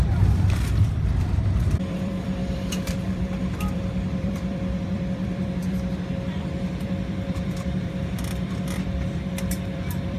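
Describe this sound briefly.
Aircraft cabin noise as the plane rolls along the runway.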